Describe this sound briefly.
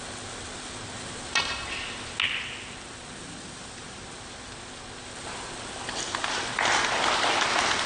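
Snooker balls clicking.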